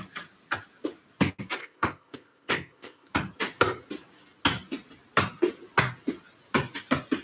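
Football being juggled in keepy-ups: the ball is struck again and again by foot and thigh, with about three sharp touches a second.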